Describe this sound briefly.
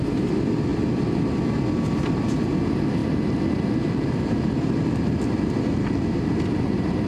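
Steady cabin roar of an Airbus A320-216 in flight, its CFM56 engines and airflow heard from inside the cabin during the descent.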